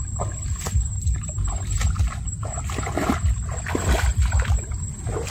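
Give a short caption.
Feet wading through shallow muddy water.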